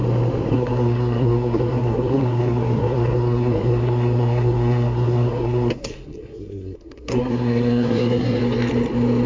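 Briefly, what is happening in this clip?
Drill press motor running steadily while bits are fed into a plywood board fitted with track strips.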